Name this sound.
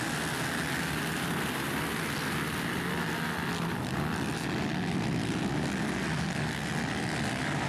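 ATV engine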